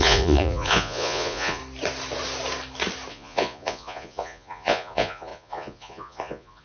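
A large dog crunching and chewing a raw duck backbone, with sharp irregular cracks of bone breaking between its teeth.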